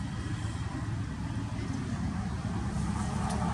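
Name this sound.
traffic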